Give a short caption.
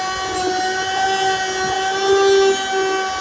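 Handheld rotary tool spinning a small wire brush wheel against a rusted iron lock part, a steady high-speed motor whine with the scratch of the bristles, stripping rust.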